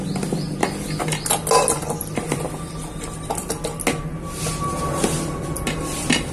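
Chopped bottle gourd pieces being pushed off a steel plate into a pressure cooker, giving scattered light clinks and knocks of metal on metal. One sharper clank about one and a half seconds in leaves a faint metallic ring for a few seconds.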